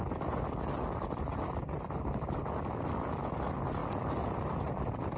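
Steady wind rushing over the microphone of a bass boat running at speed, with the outboard motor's drone beneath it.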